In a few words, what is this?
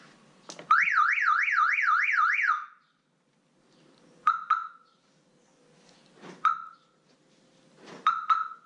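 car alarm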